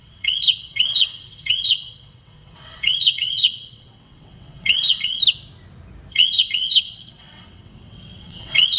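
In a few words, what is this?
tailorbird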